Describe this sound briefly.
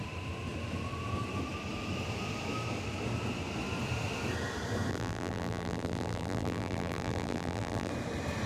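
JR West electric train accelerating past, its traction motors giving a whine that rises steadily in pitch over a heavy rumble of wheels on rail.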